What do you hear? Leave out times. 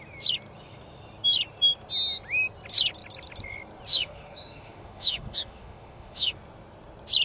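Sparrow chirping.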